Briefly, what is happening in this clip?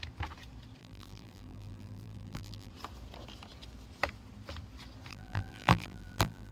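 A small cardboard box being handled and poked into, with scattered light clicks and rustles.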